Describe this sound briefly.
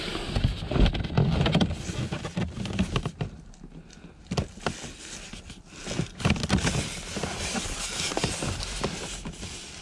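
Plastic cabin air filter housing and filter of a Mercedes-Benz SLK (R172) being handled by hand: irregular scraping, rustling and clicking of plastic parts as the cover and filter are worked free.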